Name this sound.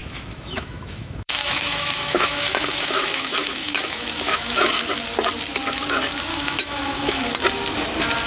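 stir-frying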